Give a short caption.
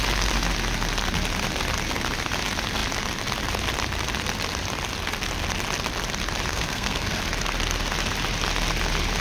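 Steady rain falling, an even hiss.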